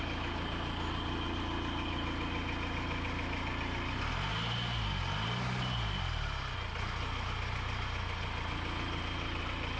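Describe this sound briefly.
Engine of a Nissan 4W73 'One Ton' weapons carrier running steadily at a slow crawl and idle.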